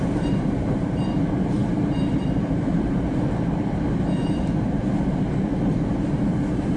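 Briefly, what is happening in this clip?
Passenger train car running at speed, heard from inside: a steady rumble from the wheels and running gear, with short high chirps coming and going.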